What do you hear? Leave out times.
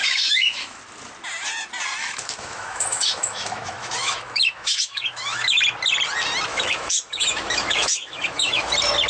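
A flock of budgerigars chattering and chirping, with many short high calls overlapping.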